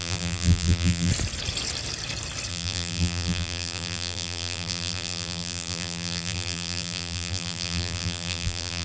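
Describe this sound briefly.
A steady stream of liquid pouring out of an emptied vehicle gas tank and splashing into a shallow plastic tub.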